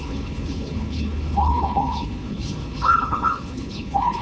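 Zebra dove (local perkutut) cooing: a drawn-out lower coo about one and a half seconds in, a quick stuttering run of higher notes about three seconds in, and another drawn-out coo near the end.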